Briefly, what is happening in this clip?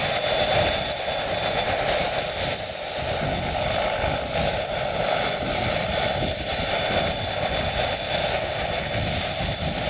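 Fairchild-Hiller FH1100 helicopter's Allison 250 turboshaft engine running on the ground with main and tail rotors turning, a steady high-pitched turbine whine over the rotor and engine noise.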